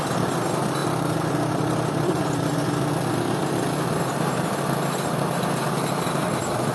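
Small engine of a vehicle running steadily as it travels along a wet, muddy dirt track.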